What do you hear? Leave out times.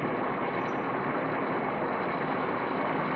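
Steady background noise with no distinct events standing out from it.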